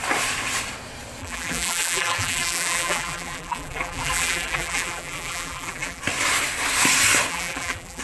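A hand kneading butter into icing sugar in a plastic bowl: soft, irregular rustling strokes of the powdery mix, with a few light clicks.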